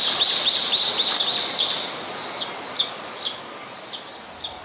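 A high chirping call outdoors: a quick run of short chirps, about five a second, that slows and fades out over the last few seconds.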